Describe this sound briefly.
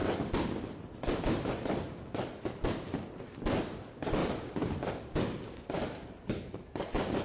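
Aerial fireworks going off in a dense, nearly continuous barrage.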